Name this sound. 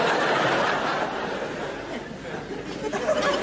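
audience laughter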